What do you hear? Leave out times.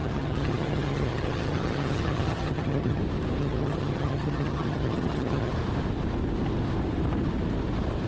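Snowmobile engine running at a nearly steady pitch under way, mixed with wind noise on the microphone.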